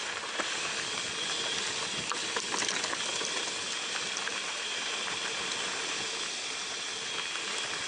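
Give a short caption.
Steady hiss of wind on the microphone and tyre noise from a mountain bike descending a rocky dirt singletrack, with many small clicks and rattles from the bike over the rough ground.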